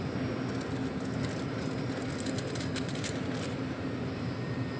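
Aluminium foil crinkling and crackling in gloved hands as powdery ash is tipped out of it, a run of sharp crackles from about a second in to nearly four seconds in. Under it a steady low machine hum.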